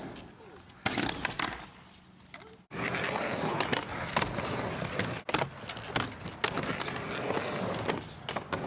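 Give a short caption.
Skateboard wheels rolling on ramps, broken by repeated sharp clacks and knocks of the board hitting the ramp. The sound breaks off and restarts at several cuts between clips.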